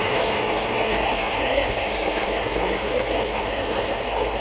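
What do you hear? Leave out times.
Container flat wagons of a freight train rolling past, a steady rumble of wheels on rail that slowly gets quieter as the train draws away.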